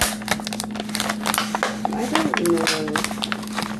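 Thin plastic film wrapper of a Lunchables pizza kit crinkling as it is handled and pulled off the plastic tray, a quick irregular run of crackles.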